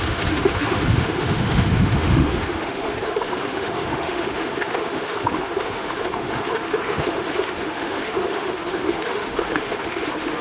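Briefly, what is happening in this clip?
Water rushing and trickling along the hull of a moving kayak, with a faint steady hum underneath.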